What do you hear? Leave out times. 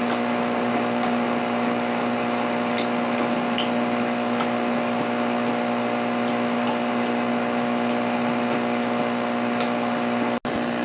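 A steady electrical hum made of several constant pitched tones, with faint scattered ticks.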